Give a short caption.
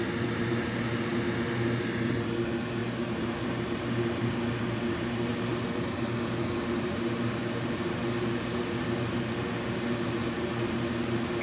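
Hot air rework station blowing steadily with a constant hum and airy hiss as a surface-mount MOSFET is heated off the board.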